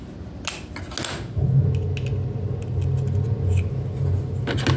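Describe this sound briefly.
Plastic LEGO pieces clicking and rattling as they are handled and pressed together, in scattered sharp clicks throughout.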